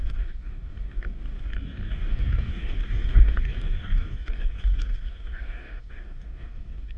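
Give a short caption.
Mountain bike descending a dirt trail covered in dry leaves, filmed from a helmet camera: wind buffets the microphone in a continuous low rumble over the hiss of the tyres, with scattered sharp clicks and knocks from the bike over rough ground.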